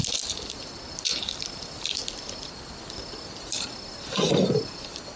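Footsteps and movement through dry grass: scattered crunches and rustles, with two fuller rustles in the last second and a half.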